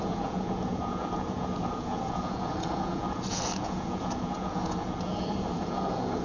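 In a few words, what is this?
drone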